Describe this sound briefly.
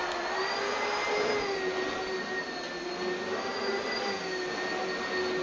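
Oreck XL2 upright vacuum cleaner running steadily, its motor whine rising and dipping slightly in pitch as it is pushed across wood floor and rugs.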